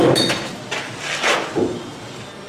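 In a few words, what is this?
steel tubing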